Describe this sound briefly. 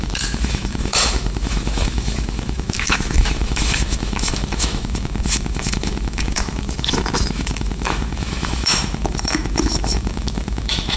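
Handling a metal flashlight: scattered sharp clicks, taps and light scraping as its parts are turned and fitted in the hands, with a few louder clicks.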